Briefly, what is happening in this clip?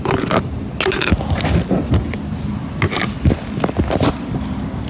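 Irregular sharp plastic clicks and knocks from a clear snap-lock food container being opened: the latch flaps snapped up and the lid pulled off.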